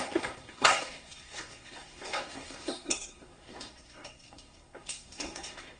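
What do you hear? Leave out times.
Steel hand tools, reamers among them, clinking and knocking against each other as a tool drawer is rummaged through: an irregular run of clinks and knocks, some louder than others.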